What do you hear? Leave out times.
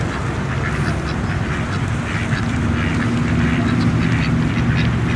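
Mallard ducks on a pond, calling quietly while dabbling at food on the surface: a scatter of small clicks and splashes from their bills over a steady low hum.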